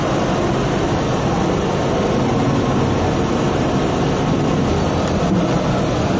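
Steady low background hum, with a single short knock about five and a half seconds in.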